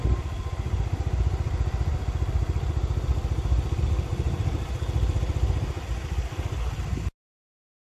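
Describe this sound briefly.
Motorcycle ride heard from the rider's position: the engine running under heavy, gusting wind rumble on the microphone.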